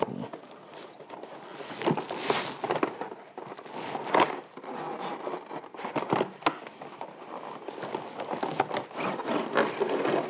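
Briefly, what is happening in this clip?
Cardboard box of a vibrating massager being opened and its clear plastic tray slid out: rustling, scraping and crackling of cardboard and plastic packaging.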